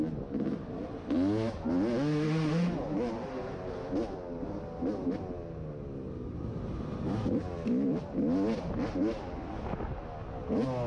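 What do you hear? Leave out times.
Off-road racing dirt bike engine revving hard and rising and falling in pitch over and over as the rider works the throttle and gears, with short knocks and clatter in between.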